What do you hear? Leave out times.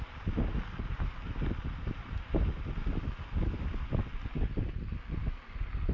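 Wind buffeting the camera's microphone during a mountain bike ride down a dirt trail, over the rumble of the tyres on dirt. Frequent short knocks and rattles from the bike come as it goes over bumps.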